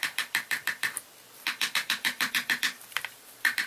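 Red plastic measuring spoon tapping rapidly against a small plastic container of glitter, knocking the glitter out of the spoon. The taps come as sharp clicks about seven a second, in two quick runs with a short pause between, and a couple more near the end.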